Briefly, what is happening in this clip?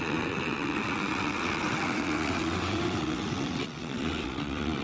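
Heavy truck's diesel engine running hard on its jake (engine compression) brake, the engine note rising and falling over and over.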